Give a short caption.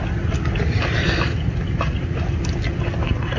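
A person eating shrimp: biting and chewing.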